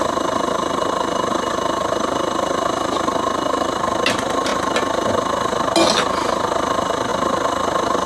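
Vintage Primus pressure stove burning steadily under a pot inside an aluminium windshield, a steady rushing burner noise. Two sharp metal clinks of the aluminium pots, about four and five and a half seconds in, the second louder.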